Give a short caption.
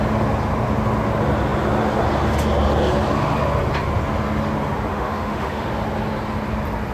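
A swarm of honeybees flying and buzzing around the hives in a steady hum, while a large vehicle passes behind the fence.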